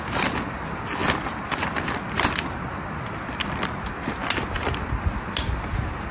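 Folding camping chair being unfolded: its metal frame and joints click and clack, a handful of sharp clicks spread out, with two in quick succession and the loudest a couple of seconds later.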